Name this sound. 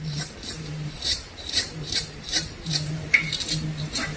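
razor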